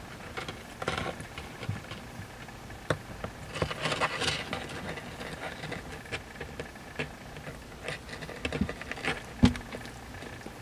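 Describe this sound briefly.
Kitten claws scratching and scrabbling at a plywood wall: irregular small clicks and scrapes.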